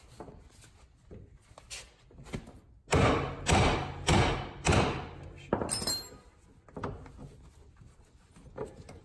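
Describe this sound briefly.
Hammer blows on the front hub and steering knuckle of a Yamaha Grizzly 660 ATV, knocking the seized parts loose.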